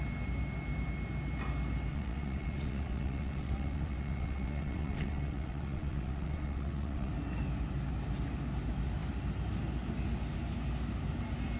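Diesel engines of heavy cranes running steadily as they hold a steel bridge girder, a low, even drone with a few faint metallic clicks.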